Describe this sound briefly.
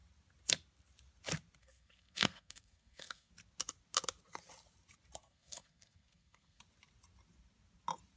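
Pink cool whip slime being poked, pressed and kneaded by hand, giving irregular sharp crackles and pops.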